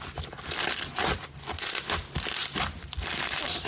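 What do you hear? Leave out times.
Slime being squeezed and pulled by hand. For the first part it is foam-bead slime with faint crackling.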